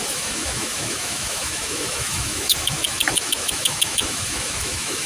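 A quick run of about a dozen short, high chirps from a small animal, lasting about a second and a half, over a steady hiss.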